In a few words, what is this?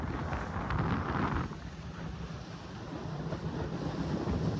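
speedboat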